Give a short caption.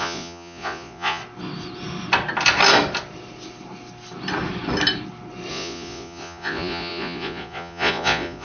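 Hand work on a Cub Cadet 154 Lo-Boy garden tractor's clutch and drive parts: scattered light metal clicks and clinks with rustling as nuts are started by hand on their bolts.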